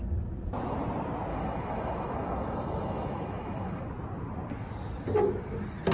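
Outdoor street ambience with a steady traffic hum. Near the end, the pull-down metal drop chute of a blue USPS collection mailbox gives a clunk and then a loud metal clank as it is opened.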